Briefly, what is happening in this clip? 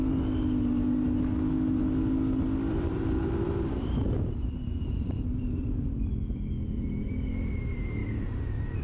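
Yamaha Tenere 700's parallel-twin engine with an Arrow high exhaust idling.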